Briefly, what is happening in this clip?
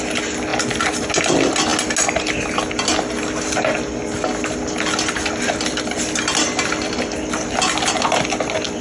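A chocolate Labrador retriever eating from a stainless steel dog bowl, with irregular clinks and knocks as its muzzle and tongue hit and scrape the metal, and a steady hum underneath.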